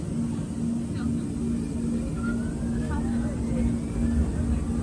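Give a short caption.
Muni Metro Siemens S200 light-rail train pulling into an underground station.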